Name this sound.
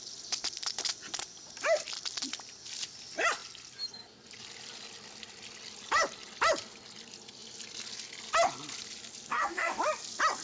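dog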